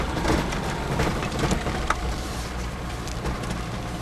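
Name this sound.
car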